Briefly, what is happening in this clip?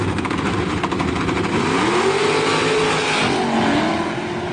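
Drag race cars' engines at the starting line: revved up and down.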